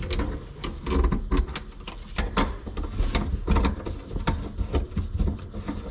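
Irregular clicking and scraping of a faucet wrench on the faucet's mounting nut as it is turned on the underside of a stainless steel sink, tightening the faucet base plate down.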